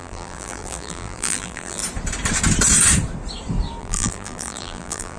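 Handling noise from fitting the metal handle and bolt onto a rolling mesh-drum compost spreader: scattered small clicks, with one short, louder noise about three seconds in.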